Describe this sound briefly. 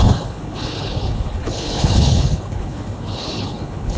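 A man breathing hard through his nose.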